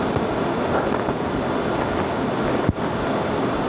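Steady, loud rushing noise like wind or surf, with a brief break about three seconds in.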